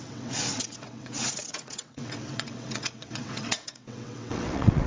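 Coin-operated capsule toy vending machine being worked by hand, its metal coin-and-crank mechanism clicking and rattling in a run of short clicks.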